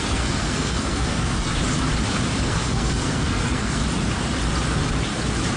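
Hurricane wind and rain: a steady rushing hiss over a low, fluttering rumble.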